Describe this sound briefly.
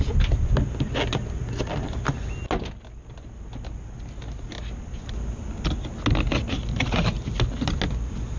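Plastic interior door trim of a Nissan Murano being pried loose and handled: irregular clicks and knocks, with a few sharper snaps among them.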